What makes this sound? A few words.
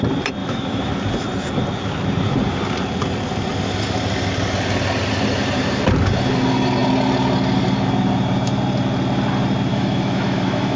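car door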